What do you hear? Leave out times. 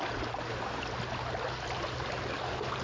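Shallow river water rushing and burbling over a choppy stretch, heard with the microphone just above the surface, over a steady low hum.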